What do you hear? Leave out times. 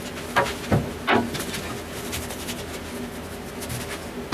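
Paintbrush stroking paint onto a sheet-metal box, a soft scratchy rubbing, broken by about seven sharp knocks against the metal.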